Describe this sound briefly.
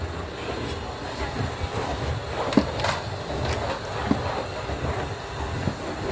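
A cloth rubbing and wiping across a refrigerator door, over a steady low rumble, with a few sharp clicks.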